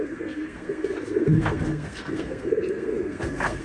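Domestic pigeons cooing: several low coos overlapping one another without a break.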